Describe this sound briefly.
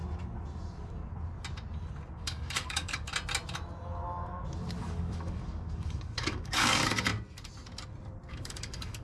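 Hand work on a car's front hub and brake assembly: metal clinks and a quick run of ratchet-like clicks.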